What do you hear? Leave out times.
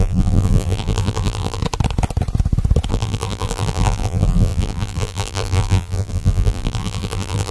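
Very fast fingertip tapping on a small hard object held right up against the microphone.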